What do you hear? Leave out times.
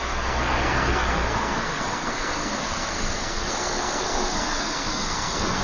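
Steady outdoor background rush, an even hiss with no single clear source.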